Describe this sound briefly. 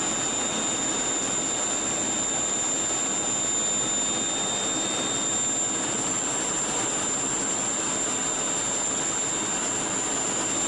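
Steady cockpit noise of a Mirage III cruising at altitude: the Atar 09C turbojet and the rush of air, even and unchanging, with a thin high whine.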